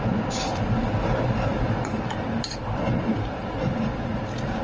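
Cutlery and dishes clinking, a few sharp light clicks spread apart, as food is served or eaten.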